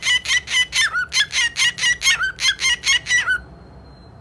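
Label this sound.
cockatiel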